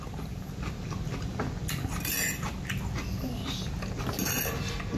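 Metal fork scraping and clinking against a plate of rice a few times, about two seconds in and again near four and a half seconds, with chewing in between.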